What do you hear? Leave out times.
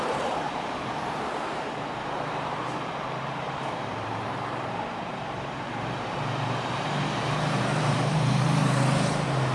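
Busy city road traffic: the engines of cars, vans and trucks running in a steady mix.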